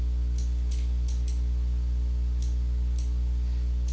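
A steady low electrical hum, with a handful of faint computer-mouse clicks scattered through it as vertices are selected and dragged.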